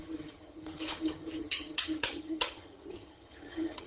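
A few sharp clicks and taps of kitchen handling at the stove, four in quick succession about two seconds in, over a faint steady hum.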